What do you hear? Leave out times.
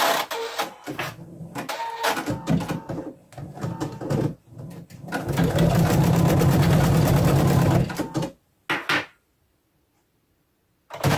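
Husqvarna Viking Designer Diamond embroidery machine stitching an appliqué in several runs broken by silences.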